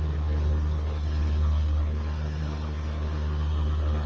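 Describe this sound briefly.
Steady low rumble of a passenger train coach rolling slowly over the tracks, heard from its open doorway.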